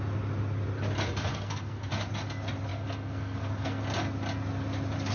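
New Holland 353 grinder mixer running under power: a steady low drone with irregular knocks and clatter from the machinery throughout.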